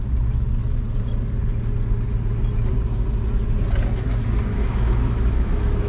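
Truck engine running with a steady low rumble, heard from inside the cab while driving slowly. A single sharp click or knock sounds near the end.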